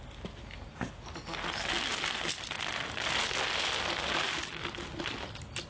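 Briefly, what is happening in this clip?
A hammer driving a wedge into a log end to split it by hand.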